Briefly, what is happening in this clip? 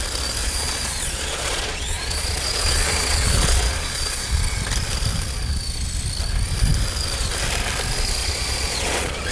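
Electric motor and shaft-driven drivetrain of a Tamiya TT-01D RC drift car whining, the pitch rising and falling again and again as the throttle is worked. A steady low rumble runs underneath.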